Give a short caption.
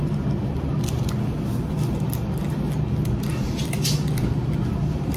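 Small plastic soy sauce packet being fiddled with and torn open by hand: a few faint crinkles and scratches.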